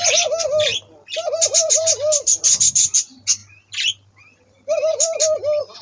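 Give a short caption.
White doves cooing.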